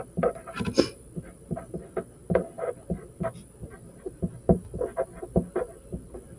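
Pen scratching across paper in quick, irregular short strokes as words are written by hand.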